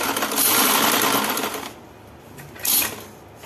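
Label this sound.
sewing machine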